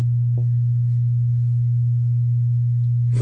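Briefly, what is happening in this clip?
A steady low hum, with a few sniffs from a runny nose.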